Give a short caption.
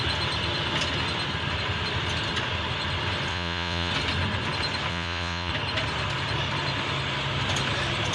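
Sludge vacuum truck's engine running steadily, heard from inside the cab while driving.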